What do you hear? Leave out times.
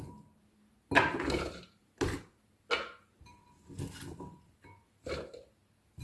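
Cut vegetable pieces (broccoli florets, carrot chunks) being picked by hand from a glass bowl and dropped into the food processor's steaming container.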